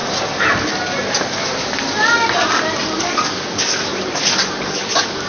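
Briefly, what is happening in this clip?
Street cats meowing a few times in short calls, over a steady hiss with scattered light clicks and rustles.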